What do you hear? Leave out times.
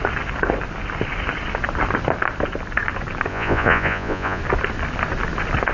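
Dense, irregular crackling: many small sharp clicks and ticks at uneven intervals, with no steady rhythm.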